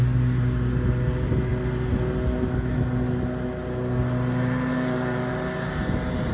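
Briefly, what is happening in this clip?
Zero-turn riding mower's engine running steadily under mowing load, its hum growing louder and softer several times as the mower passes back and forth across the lawn.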